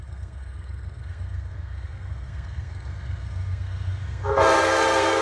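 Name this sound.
passenger train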